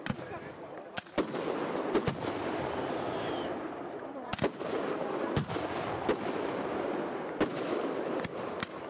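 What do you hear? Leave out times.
Pyrotechnics going off.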